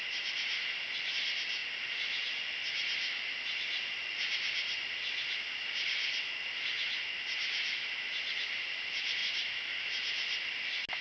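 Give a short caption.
Night-time insect chorus: a steady high trill.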